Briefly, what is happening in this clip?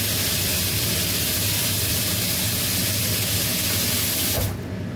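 Tap water running and splashing into a plastic colander as food is rinsed by hand.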